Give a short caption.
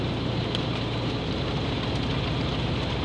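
Vibrafloor vibrating silo-floor reclaimer running under a load of crystal potash: a low machine hum under a steady hiss of granules moving.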